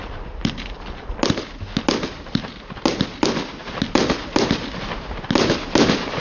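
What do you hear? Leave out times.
Pyrotrade Fire Power 100 (CB38-K100-25), a 100-shot 30 mm firework cake, firing continuously.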